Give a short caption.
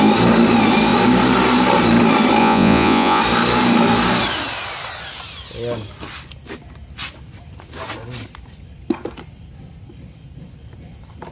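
Corded electric drill boring a 35 mm concealed-hinge cup hole into a plywood cabinet door, in two steady runs.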